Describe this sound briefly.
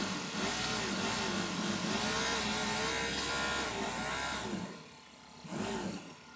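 Hikari HX6814 industrial overlock sewing machine running at high speed as it overlocks a fabric edge, its pitch rising and falling slightly with the speed.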